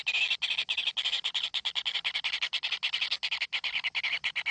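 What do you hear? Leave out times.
Kingfisher nestlings begging in the nest burrow: a continuous, loud, high, rapid churring stream of calls.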